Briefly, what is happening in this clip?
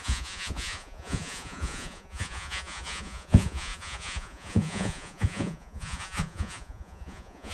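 A Mr. Clean Magic Eraser scrubbing crud off a door: repeated uneven rubbing strokes, with a few low knocks.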